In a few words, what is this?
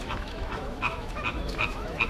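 animal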